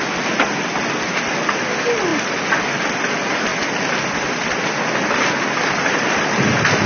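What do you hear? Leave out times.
Small hail falling steadily: an even hiss of many hailstones striking the ground.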